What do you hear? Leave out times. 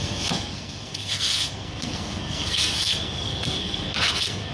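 Metal plastering scraper scraping and scooping wet screeding paste in uneven strokes, with a few sharp clicks of the blade.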